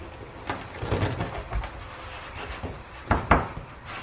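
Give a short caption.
A drinking glass pressed through soft cookie dough onto a tray to cut crescent shapes, with hands lifting the cut dough: a series of soft knocks and rubbing sounds.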